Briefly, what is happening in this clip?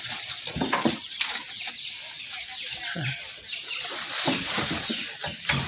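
Goats jostling at a wooden slatted feeding trough.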